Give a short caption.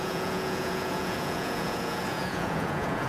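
Steady cabin noise of a 1978 Mercury Colony Park station wagon cruising at highway speed.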